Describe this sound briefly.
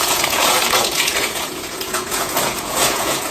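A packet of paper napkins rustling and crinkling as it is handled and the napkins are taken out and laid on the plates, in irregular crackles.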